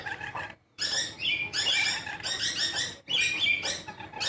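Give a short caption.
Small parrots calling in a courting pair: a busy run of short, harsh chattering calls and squawks, one after another with brief gaps.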